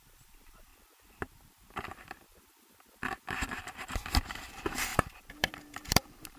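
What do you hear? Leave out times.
Handling noise from paragliding harnesses: straps rustling and scraping, and buckles clicking as they are unfastened. A few separate clicks come early.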